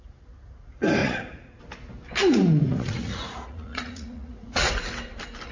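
A man strains through the last rep of a set of incline dumbbell presses: a sudden grunt, then a long groan falling steeply in pitch. Near the end, a sharp thud as the heavy dumbbells are set down on the floor mats, followed by a few light clicks.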